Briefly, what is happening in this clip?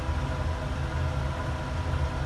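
Steady low mechanical hum with a few constant higher tones above it, unchanging throughout.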